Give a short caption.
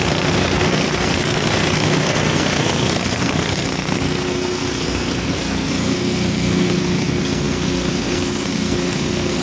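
Corn grinding mill driven by a small single-cylinder petrol engine, running steadily at speed while it grinds dry corn kernels into meal.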